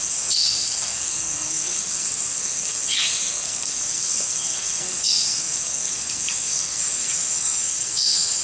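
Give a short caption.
Rainforest ambience: a steady high-pitched insect drone.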